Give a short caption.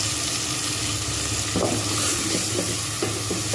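Shredded chicken and tomato paste sizzling in hot oil in a steel pot, stirred with a wooden spatula that scrapes and knocks against the pot.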